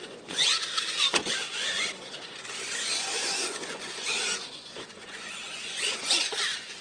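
Radio-controlled monster truck's electric motor whining up and down in pitch as the throttle is worked, over the scrabble of its tyres churning loose dirt, with a couple of sharp knocks, one about one and a half seconds in and one near the end.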